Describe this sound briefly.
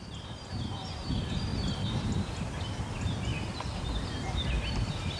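Outdoor ambience.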